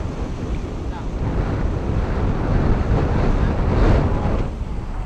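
Strong wind buffeting the microphone, a loud rumbling rush that rises and falls.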